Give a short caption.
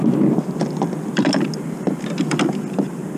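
Scattered sharp clicks and knocks, as of fishing gear being handled on a kayak, over a steady low hum.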